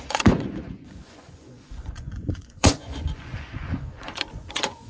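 Bolt-action precision rifle fire on a range: a series of sharp cracks, the loudest about half a second in, one near three seconds and two close together near the end. Some of these may be the metallic clack of a rifle bolt being worked.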